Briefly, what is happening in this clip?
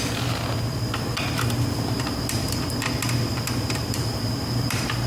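Small sharp clicks and taps of a flathead screwdriver and wire ends worked into the screw terminals of a plastic solar charge controller.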